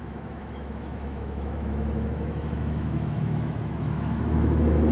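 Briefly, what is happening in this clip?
A heavy vehicle passing.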